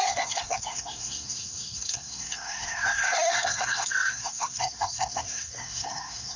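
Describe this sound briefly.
Chickens clucking faintly and often.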